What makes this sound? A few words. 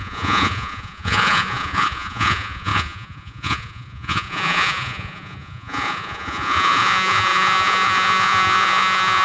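ATV engine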